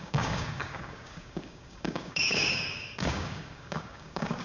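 Footwork in badminton shoes on a sports hall floor: heavy footfalls of lunging and recovery steps, with lighter steps between. About halfway through, a high rubber-sole squeak lasts under a second and ends in a loud thud.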